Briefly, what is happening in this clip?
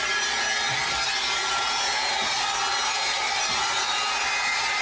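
Hot air brush running on low heat: a steady whir of its fan and rush of air.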